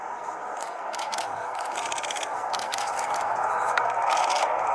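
Jet engine noise of an approaching Airbus A380 on final approach, its four Engine Alliance GP7200 turbofans growing steadily louder. Repeated bursts of rapid camera shutter clicks sound over it.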